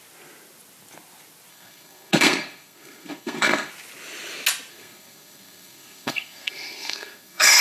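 Toys knocking and clattering as a baby handles them in a plastic toy box: scattered knocks and a sharp click, with the loudest clatter about seven and a half seconds in.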